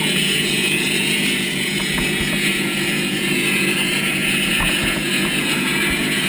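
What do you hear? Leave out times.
Steady underwater hum and hiss picked up by a submerged camera.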